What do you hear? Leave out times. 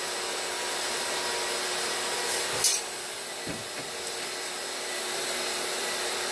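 Ridgid shop vacuum running steadily, pulling dust through a hose from a drywall sander that scrapes across a popcorn ceiling.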